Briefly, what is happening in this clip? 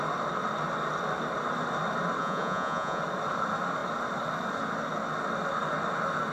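HO-scale model freight trains running past: a steady whir and rumble of the locomotive motors and wheels on the track, heard through old VHS camcorder audio with tape hiss.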